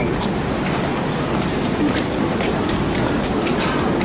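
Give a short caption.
Steady murmur of a large crowd of spectators around a racecourse paddock, many voices blurred together with no single voice standing out.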